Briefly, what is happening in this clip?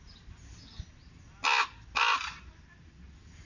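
Common raven calling.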